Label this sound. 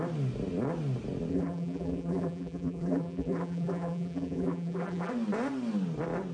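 motorcycle engine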